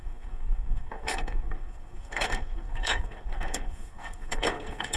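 Metal boom end fitting clanking and clicking against the mast's gooseneck bracket as it is worked into line, a string of irregular sharp knocks, with wind rumbling on the microphone.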